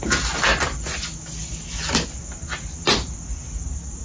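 A deck of tarot cards being handled at a table: a few short, sharp card taps and flicks, loudest about two-thirds of a second in and again about three seconds in.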